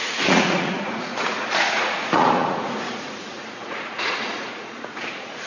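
Hockey pucks thudding off a goalie's pads and the boards, with skate blades scraping the ice: about five sharp hits, the loudest about two and a half seconds in, each echoing in the rink.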